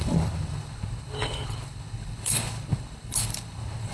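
Kitchen scissors snipping through boiled freshwater mussel meat: four sharp, irregular clicks as the blades close.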